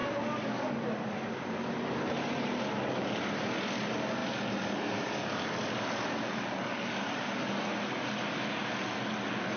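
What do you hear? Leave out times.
A pack of hobby stock race cars running laps on a dirt oval, their engines loud and overlapping, the pitch rising and falling as cars accelerate off the turns and pass by.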